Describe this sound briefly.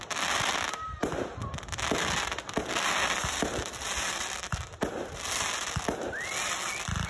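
Aerial fireworks being fired.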